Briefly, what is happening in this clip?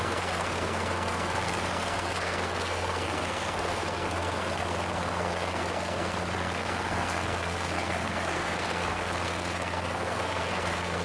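Robinson R22 two-seat piston helicopter running at close range, its engine and rotor making a steady, loud drone as it lifts off into a low hover.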